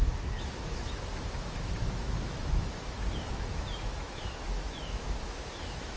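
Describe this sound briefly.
Wind gusting on the microphone.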